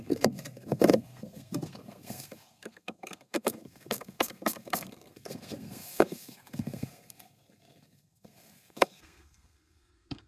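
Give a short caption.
Ratcheting hand screwdriver clicking rapidly and evenly in long runs.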